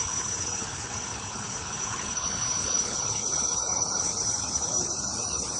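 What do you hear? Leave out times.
Jet aircraft engine running: a steady rush of noise with a thin, constant high-pitched whine over it.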